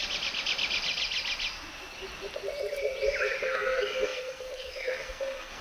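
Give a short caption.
Outdoor ambience with small birds chirping again and again over a steady background hiss.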